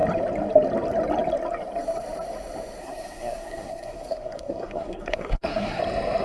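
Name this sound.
scuba bubbles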